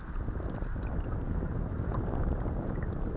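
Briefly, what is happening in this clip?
Wind buffeting the microphone of a camera mounted on a radio-controlled model sailboat under sail, with water splashing against the hull as small ticks.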